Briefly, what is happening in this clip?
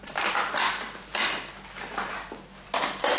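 Magazine change on a magfed paintball marker: a run of clacks and rustles as the empty magazine is pulled and stowed in a fast-mag pouch and a fresh one is drawn and pushed in.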